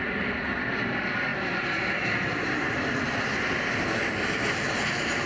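Boeing 737-700 jet airliner passing low overhead on landing approach with its gear down: a steady rush of CFM56-7B turbofan engine noise with a thin whine in it.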